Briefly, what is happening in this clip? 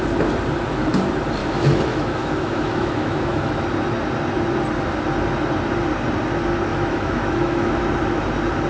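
Train interior running noise, a steady hum.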